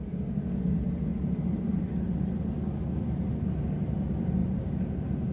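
Steady low engine drone, running evenly without change.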